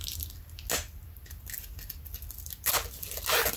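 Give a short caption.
Plastic shrink-wrap seal being torn and peeled off a Funko Soda can: a scatter of short crinkles and sharp snaps, a few of them louder.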